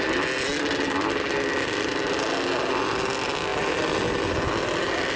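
Several small youth racing snowmobile engines idling together at the start line, a steady, unbroken engine drone.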